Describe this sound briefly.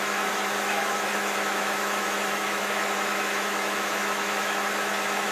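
Steady electrical hum over a faint hiss: room tone, with no distinct events.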